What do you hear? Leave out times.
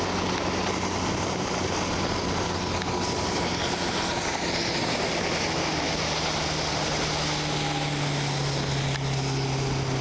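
1979 Century motorboat running at speed: a steady engine drone under a heavy rush of wind and water.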